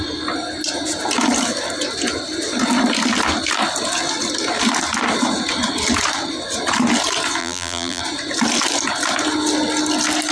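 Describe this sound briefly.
A block of compressed white sand crumbling in the hands, dry sand running and spilling into a plastic bucket in irregular crunches and rushes of grains.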